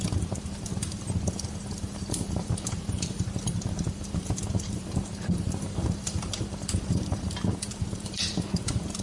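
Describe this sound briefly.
Wood campfire crackling: irregular snaps and pops of burning wood over a low rumble of the flames.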